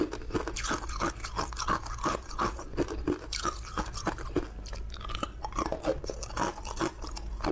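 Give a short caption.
Hard ice cubes being bitten and chewed.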